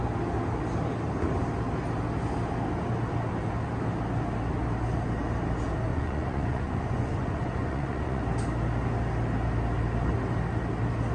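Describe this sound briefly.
Odakyu 8000 series commuter train running through a tunnel, heard from inside the driver's cab: a steady rumble of wheels and running gear with a constant low hum.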